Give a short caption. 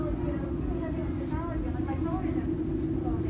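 Indistinct chatter of other visitors' voices over a steady low hum and rumble.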